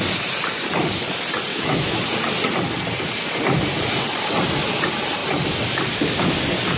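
Commutator welding machine at work, a steady loud hiss with a few faint clicks running through it.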